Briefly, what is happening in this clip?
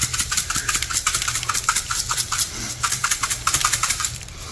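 Pepper and garlic salt being dispensed from a spice container over steaks.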